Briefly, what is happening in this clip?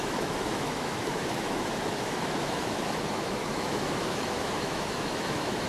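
Creek water rushing over a small rocky rapid, a steady wash.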